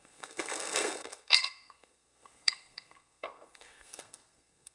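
Fresh ice being put into a rocks glass: a short rattle of ice cubes, then sharp clinks of large cubes against the glass about one and a half seconds in and again near three seconds, followed by a few lighter knocks.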